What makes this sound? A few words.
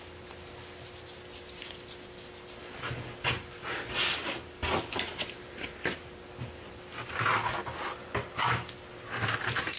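spray can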